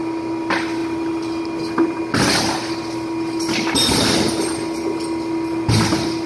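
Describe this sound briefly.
Industrial hard-drive shredder running with a steady hum.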